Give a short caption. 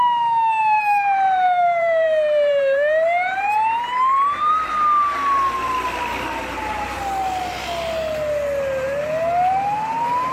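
Fire engine sirens.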